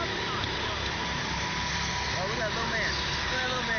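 Steady low rumble and hiss picked up by the onboard camera of a swinging Slingshot ride capsule, with faint scattered voices in the background.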